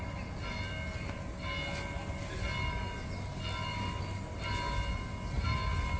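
Church bells ringing, struck about once a second, each stroke ringing on before the next, over a low rumble.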